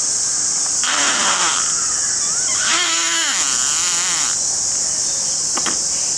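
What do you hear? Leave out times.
Infant whimpering and crying out in its sleep.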